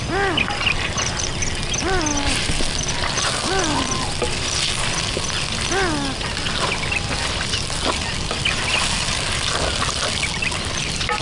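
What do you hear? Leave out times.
Food sizzling as it fries, with a few sharp clinks of a utensil.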